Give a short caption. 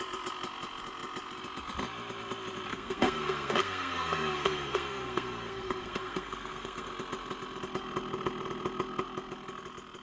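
KTM SX250 single-cylinder two-stroke dirt bike engine, fitted with a Pro Circuit R-304 shorty silencer.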